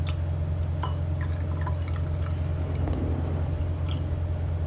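The last of a bottle of whisky trickling and dripping into a glass, with scattered small drips and light glass ticks over a steady low hum.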